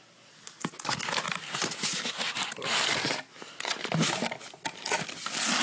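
Close handling noise of red power cable and things beside it being moved about: rustling and crinkling with many sharp clicks and knocks, starting about half a second in and thickening into a steady rustle near the end.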